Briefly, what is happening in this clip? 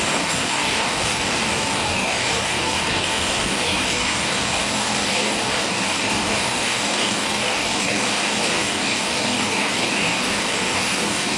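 Band sawmill running steadily, its saw blade and drive making a continuous loud mechanical noise as it saws through a hard teak log.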